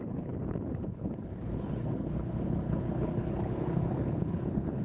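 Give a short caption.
Motorbike riding along with its engine running, heard under heavy, steady wind buffeting on the microphone.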